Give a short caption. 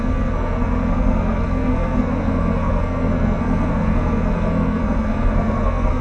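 Cessna 152's four-cylinder Lycoming O-235 engine and propeller running steadily at low power, heard inside the cabin.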